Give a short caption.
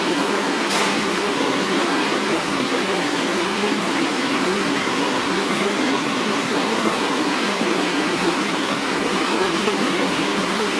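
Steady, even rushing noise of a stationary R188 subway car's air-conditioning and the underground station's ventilation.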